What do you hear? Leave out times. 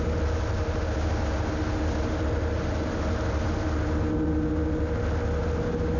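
Ultralight float gyroplane in flight: its engine and propeller drone loud and steady, holding an even pitch throughout.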